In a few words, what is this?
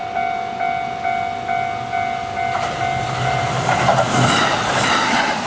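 train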